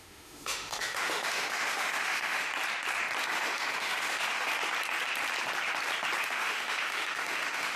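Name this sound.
applause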